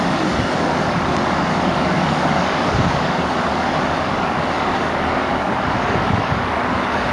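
Baltimore Metro Subway train running away along the surface track, giving a steady running noise mixed with road traffic noise.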